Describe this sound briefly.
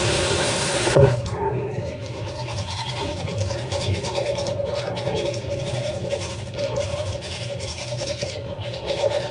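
Manual toothbrush scrubbing teeth, a soft scratchy rubbing.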